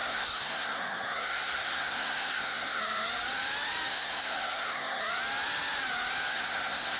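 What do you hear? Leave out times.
Small FPV drone's brushless motors and propellers whining loud and high, the pitch wavering up and down with the throttle.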